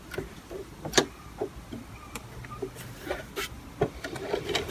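Singer Heavy Duty sewing machine with a walking foot, worked slowly by hand through leather: faint, irregular clicks and ticks from the needle and walking-foot mechanism as each stitch goes in.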